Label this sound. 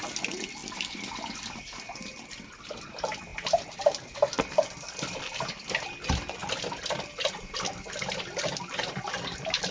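water tap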